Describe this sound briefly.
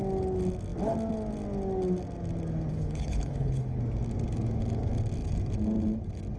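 Ferrari 458's mid-mounted V8, heard from inside the cabin.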